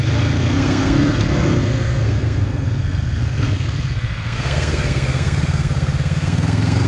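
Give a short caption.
Honda CB500F's parallel-twin engine running as the bike is ridden at low speed.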